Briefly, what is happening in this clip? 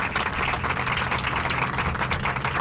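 Audience applauding: many people clapping at once.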